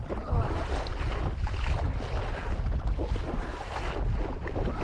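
Strong wind buffeting the microphone with a heavy low rumble, over choppy lake water splashing against a kayak being paddled into the wind.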